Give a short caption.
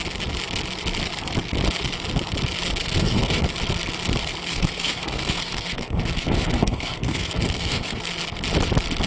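Wind buffeting the microphone of a camera on a moving bicycle: a loud, gusty low rumble that rises and falls irregularly.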